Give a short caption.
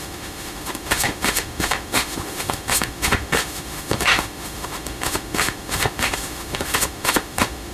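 A tarot deck being shuffled by hand: a long run of irregular, quick card flicks and slaps.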